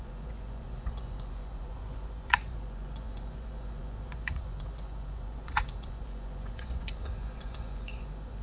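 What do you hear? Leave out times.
Scattered computer keyboard and mouse clicks, a few small ticks and four sharper clicks standing out, over a steady low electrical hum.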